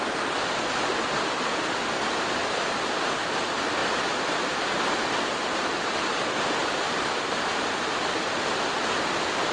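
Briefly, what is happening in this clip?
Two small waterfalls splashing down into a rocky mountain stream: a steady, unbroken rush of water that does not change in level.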